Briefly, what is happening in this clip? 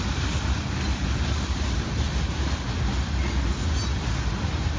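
Union Pacific SD70ACe diesel locomotive sounding its multi-note air horn in separate blasts.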